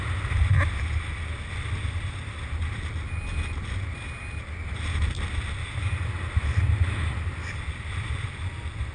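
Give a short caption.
Rushing airflow buffeting a GoPro Hero2's microphone in paraglider flight.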